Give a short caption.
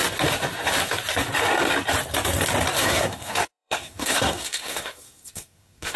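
Scissors cutting through a brown paper lunch bag: quick irregular snips with the paper crinkling and rustling.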